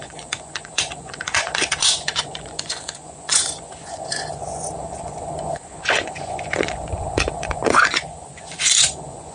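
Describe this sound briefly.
Glossy slime being stretched, squeezed and peeled from a plastic tub by hand, giving scattered sticky clicks and crackles.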